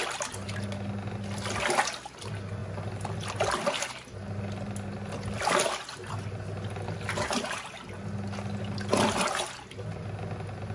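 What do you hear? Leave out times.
Giantex EP23113GB top-loading washing machine in its wash cycle.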